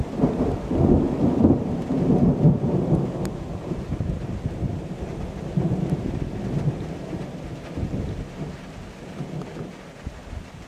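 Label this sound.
thunder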